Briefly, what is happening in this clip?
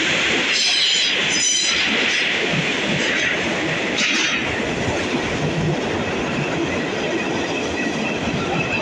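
New York City subway trains running past the platform on the tracks to either side, with a steady rumble and clatter.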